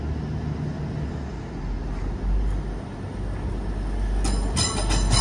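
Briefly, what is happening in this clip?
Class 180 diesel multiple unit pulling away.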